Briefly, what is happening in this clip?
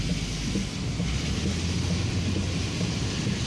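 Heard from inside the cab of a vehicle driving on a rain-soaked road: a steady hiss of tyres on wet pavement and rain, over a low engine rumble.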